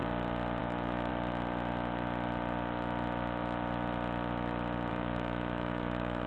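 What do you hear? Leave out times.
Electric motor and propeller of a Stratosurfer RC glider running steadily under power as it climbs: an even, unchanging hum made of many steady tones. It is heard through the plane's onboard FPV link, which cuts off the higher sounds.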